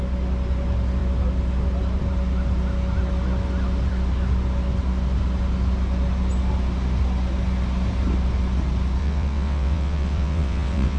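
River boat's engine running steadily under way, a constant low drone with a faint steady whine above it.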